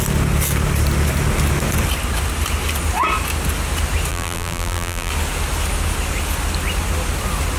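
A single brief rising animal call about three seconds in, over a steady low hum.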